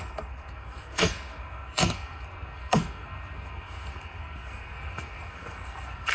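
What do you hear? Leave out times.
Hatchet chopping into dead pine branches.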